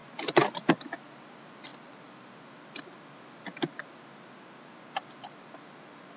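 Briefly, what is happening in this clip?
Typing and key clicks on a laptop keyboard, in irregular runs of keystrokes separated by short pauses.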